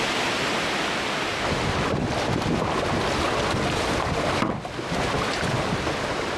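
Strong, gusty storm wind of 30–40 mph buffeting the microphone, over choppy lake waves washing and splashing against a wooden dock. The sound changes abruptly about four and a half seconds in and again near the end.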